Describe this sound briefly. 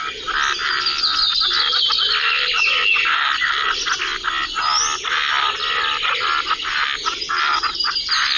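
A chorus of frogs calling at a pond, many rapid overlapping trills and croaks, with birds chirping among them.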